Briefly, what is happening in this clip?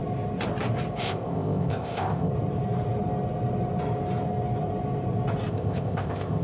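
Metal spatula and sheet pan clinking and scraping against pellet-grill grates as flatbread pizzas are lifted off, a scattering of sharp clanks. Under them the lit Weber SmokeFire EX6 pellet grill's fan runs with a steady hum.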